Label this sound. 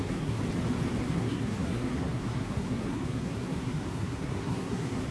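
background noise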